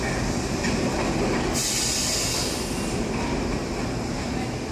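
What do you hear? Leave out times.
New York City subway train rumbling along the rails in an underground station.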